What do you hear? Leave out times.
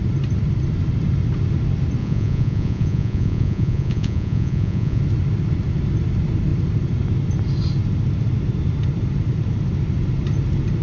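Airliner cabin noise: a steady low rumble of the jet engines and rushing air, heard from inside the cabin as the aircraft descends on approach to land.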